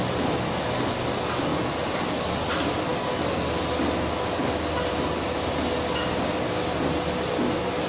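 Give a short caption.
Treadmill running with a steady whine and low hum, under the regular thud of walking footsteps on the moving belt, and a few faint clicks.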